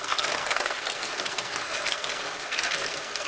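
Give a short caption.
Lego Great Ball Contraption modules running: small plastic balls clattering and rolling through the lifts, ramps and funnel bowl, a dense continuous rattle of clicks over the hum of Lego motors and gears.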